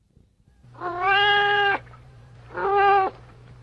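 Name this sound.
cat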